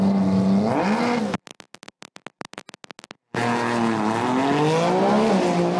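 Drag racing car engine holding steady revs on the start line, rising briefly about a second in. The sound then chops in and out for about two seconds, as if the microphone is overloading. When it comes back, the engine note falls and rises in pitch as the car runs away down the strip.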